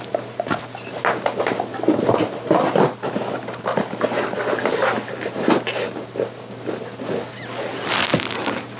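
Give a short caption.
Cardboard box and small speakers being handled and shifted about by hand: irregular taps, knocks and rustles, with a few sharper knocks spread through, over a faint steady low hum.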